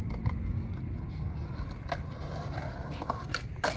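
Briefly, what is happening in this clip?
Skateboard wheels rolling on concrete with a steady rumble and occasional clacks.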